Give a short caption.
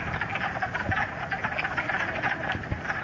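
Chorus of many wood frogs calling at once: a steady din of short, overlapping, duck-like clucks. It is the males' early-spring breeding chorus.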